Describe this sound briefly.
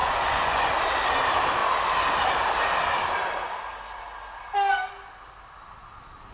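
SNCF BB 26000 'Sybic' electric locomotive and its Corail coaches passing at speed.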